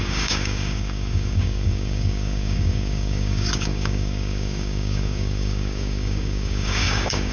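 A steady low hum with a few sharp, short clicks, the most prominent less than half a second in and another a little before the end.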